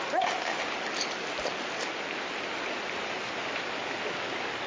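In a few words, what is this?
dog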